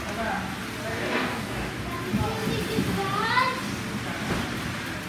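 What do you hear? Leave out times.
Indistinct voices of people talking in the background, over a steady low hum.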